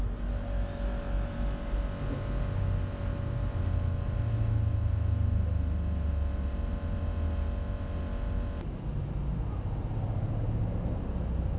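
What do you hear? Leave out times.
Vintage toast-sandwich vending machine at work after its button is pressed.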